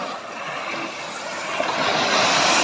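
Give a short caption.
Small sea waves breaking and washing up onto a sandy beach.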